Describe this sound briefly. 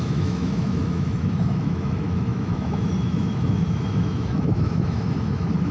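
Passenger coach of a State Railway of Thailand train running at a steady speed, heard from inside by an open window: an even wheel-on-rail rumble with a few faint clicks.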